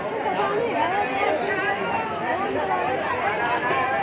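Crowd chatter: many people talking at once in a packed, busy street, a steady mix of overlapping voices.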